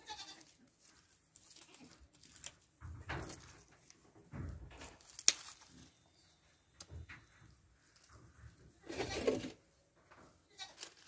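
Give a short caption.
Dry pea vines and dead leaves rustling and crackling as they are pulled out of trellis rope and clipped near the ground with hand pruners, in irregular bursts with an occasional sharp snip.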